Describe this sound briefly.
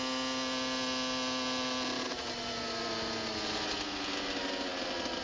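1990 Honda CR125's single-cylinder two-stroke engine being ridden hard, its pitch climbing and dropping with throttle and gear changes.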